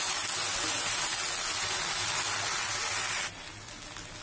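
Cut okra and onions sizzling as they fry in mustard oil in a kadai, stirred with a spatula. The sizzle drops suddenly to a much quieter level about three and a half seconds in.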